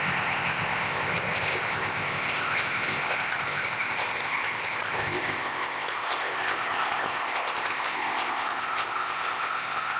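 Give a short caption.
Ford Bronco's turbocharged IDI diesel engine running at low speed under load as the truck crawls up a dirt ledge.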